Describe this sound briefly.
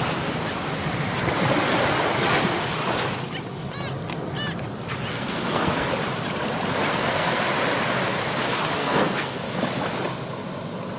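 Small sea waves washing onto a beach.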